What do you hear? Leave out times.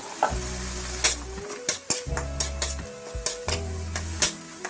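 Ground pork frying in a steel wok with a steady sizzle, a metal spatula scraping and clacking against the pan over and over as it is stirred.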